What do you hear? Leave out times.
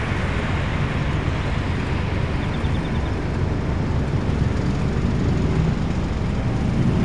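Road traffic: a steady low rumble of engines and tyres.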